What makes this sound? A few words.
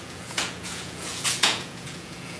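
knocks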